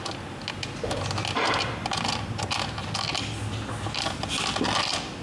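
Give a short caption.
Small hard plastic keyboard parts clicking and clattering as mechanical switches and keycaps are handled and fitted onto a keyboard.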